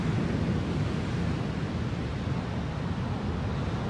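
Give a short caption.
Small Lake Superior waves breaking and washing up a sandy beach: a steady, even wash of surf.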